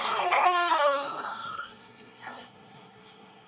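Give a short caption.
Crated pit bull crying: two long bouts of high, wavering whining howls, each warbling and sliding down in pitch.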